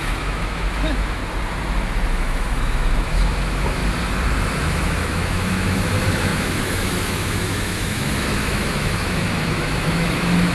Sec., Minsheng E. Rd., Songshan Dist., Taipei City - Traffic noise
29 October 2012, 15:13